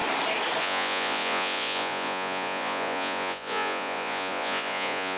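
Foil and plastic wrap crinkling as burritos are wrapped, in irregular crackly bursts over a steady background hiss.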